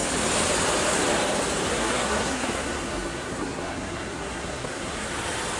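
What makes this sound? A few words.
jet engine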